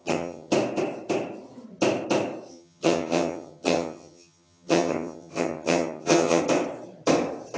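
Chalk knocking and tapping against a blackboard in quick, irregular strokes, about two to three a second, each with a short ringing tail.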